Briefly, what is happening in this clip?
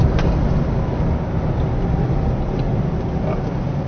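Car engine and road noise heard from inside the cabin while driving.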